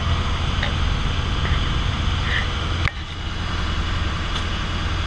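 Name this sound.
boat engine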